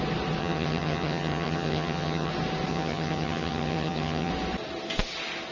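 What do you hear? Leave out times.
TIG welding arc from a Stahlwerk InMIX-6LV welder burning: a steady hiss with a low hum and a thin steady tone.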